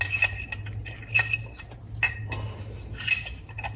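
Several light metallic clinks and ticks of the steel parts of a Circle D bolt-together torque converter as the bladed turbine wheel is handled and lifted off the housing, the loudest a little past three seconds in, over a steady low hum.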